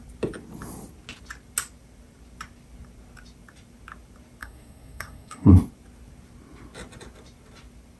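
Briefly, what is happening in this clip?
A hobby knife trimming wrapping paper at a box corner on a cutting mat: scattered light clicks and scratches, with paper handled under the fingers.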